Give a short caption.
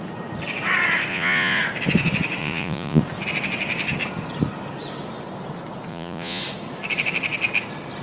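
Crow-family birds calling repeatedly from the treetops.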